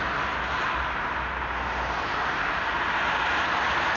Poteries, Strasbourg, France - Autoroute A351
enregistrement réalisé par l'atelier périscolaire SON de la maille Jacqueline (par Imen et Aliyah)
24 March 2014